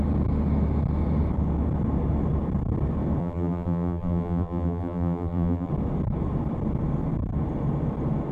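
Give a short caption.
A car heard from inside its cabin while driving, engine and tyre noise together.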